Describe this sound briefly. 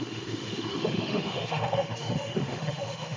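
Small outrigger fishing boat's engine running steadily while the boat is under way.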